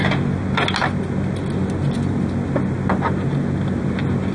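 A few small clicks and light rustles of hands handling thin wires and small parts on a workbench: one at the start, a quick cluster about a second in, another about three seconds in and one near the end. A steady low hum runs underneath.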